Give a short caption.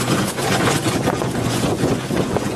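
Engine of a small vehicle running steadily as it drives slowly over dirt ground.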